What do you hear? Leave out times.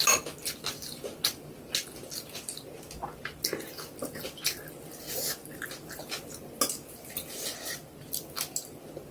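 A metal spoon clinking against a glass bowl of egg curry.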